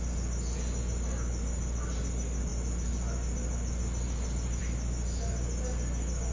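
Steady background noise: a constant low electrical hum with an unbroken high-pitched whine over it, and no distinct events.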